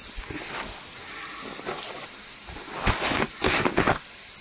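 Kitchenware being handled while spices go into the mortar: a quick run of about six light knocks and clicks about three seconds in, over a steady high hiss.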